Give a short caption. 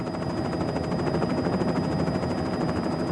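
Helicopter running, with a rapid, even rotor chop.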